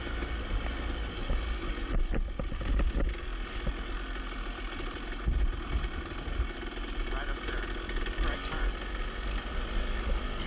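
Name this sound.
dirt bike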